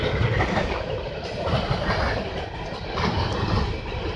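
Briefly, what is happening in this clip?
Empty coal hopper cars of a BNSF train rolling across a railroad bridge overhead: a steady, loud rumble with wheel clatter.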